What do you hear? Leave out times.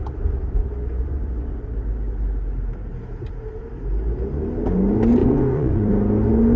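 2022 VW Polo GTI's 2.0-litre turbocharged four-cylinder engine heard from inside the cabin, running quietly at low speed.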